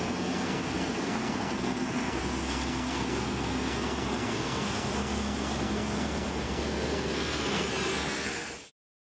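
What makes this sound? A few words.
truck engine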